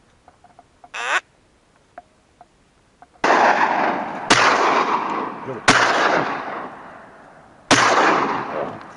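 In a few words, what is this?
shotgun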